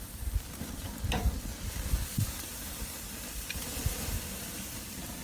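Steaks and pork chops sizzling over a charcoal grill, a steady hiss, with a few short clicks of metal tongs against the grate as the meat is turned.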